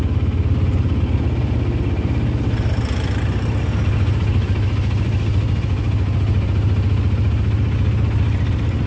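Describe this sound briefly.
Auto-rickshaw engine running steadily while the rickshaw drives along, heard from inside the open cabin as a constant low drone with road noise.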